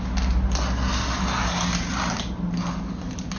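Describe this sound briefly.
Aerosol spray-paint can hissing in irregular bursts as its nozzle is pressed.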